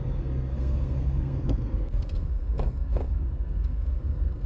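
Steady low road and engine rumble inside a moving car's cabin, with two short clicks about three seconds in.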